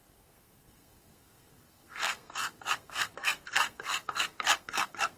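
Putty knife scraped quickly back and forth across a mixing board of filler, about eleven short scraping strokes in a row over three seconds, starting about one and a half seconds in.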